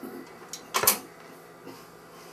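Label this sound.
click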